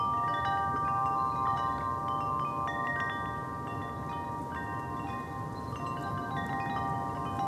My friend's Garden, Drummagh, Co. Leitrim, Ireland - Windchimes and Guide/Assistance Dog
This is the sound of my friend's windchimes, and the lovely situation of us, and her Guide/Assistance Dog hanging out in the garden and listening to them. This is a quiet neighbourhood on the outskirts of Carrick, so you can just hear a bit of someone digging nearby, the birds in the trees and the swelling of the wind as it passes over. We shared some nice moments standing there, my friend smoking, the chimes chiming, the dog sniffing the recorder, and the sunshine shining, with just the tiniest chill in the air. Beautiful sounds, sorry for the bit of wind distortion here and there in the recording.
25 March 2014, ~12:00